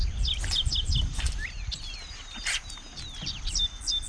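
Small birds chirping: quick runs of short high notes and thin falling whistles, over a steady low rumble of wind on the microphone.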